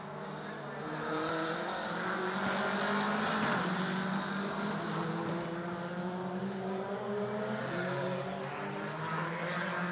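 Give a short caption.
British Touring Car Championship race cars lapping at speed, engine notes rising and falling without a break as several cars accelerate and pass.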